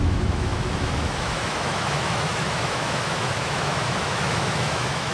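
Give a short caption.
SUV driving on a gravel road, heard from inside the cabin.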